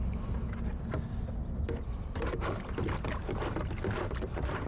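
Bailing water out of a small fibreglass boat with a cut-down plastic jug: irregular scooping splashes and knocks of the jug against the hull.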